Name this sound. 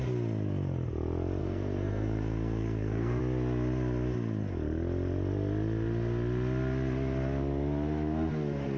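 dirt bike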